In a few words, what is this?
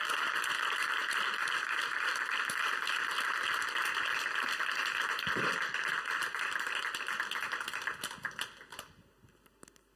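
audience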